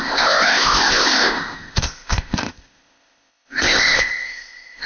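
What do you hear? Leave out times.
FPV quadcopter's brushless motors and propellers whining, the pitch rising and falling as the throttle changes.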